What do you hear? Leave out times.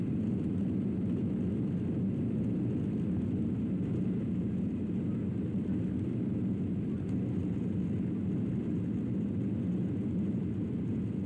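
Steady, loud cabin noise of a Boeing 737-800 jet airliner on its landing approach with the flaps extended: the rush of engines and airflow heard from a window seat.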